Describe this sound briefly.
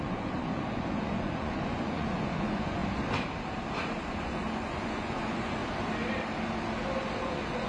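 Steady noise heard from inside a car cabin as the car rolls slowly across a ferry's steel vehicle deck.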